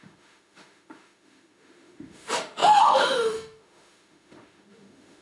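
A man's loud cry of pain, about a second long, with a pitch that rises and falls, as a wax strip is pulled from his leg. It comes about two seconds in, after a short sharp onset.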